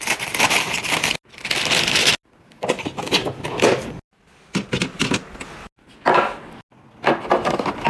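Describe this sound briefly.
Groceries and packaging handled into clear plastic organizer bins: rustling paper towel and crinkling wrappers, with clicks and clinks of aluminium drink cans and plastic set down, in short bursts with pauses.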